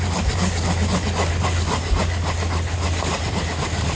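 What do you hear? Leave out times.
Folding pruning saw cutting through a dry, dead branch: a run of quick rasping saw strokes.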